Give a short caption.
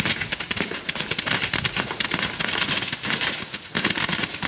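A chained battery of category 2 roman candles firing in quick succession: a dense, unbroken stream of shots as coloured stars are launched, swelling a few times to louder surges.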